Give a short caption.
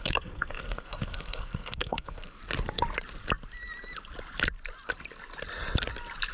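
Sea water sloshing and lapping against a waterproof camera riding at the surface, with many sharp, irregular clicks and knocks as small waves slap its housing.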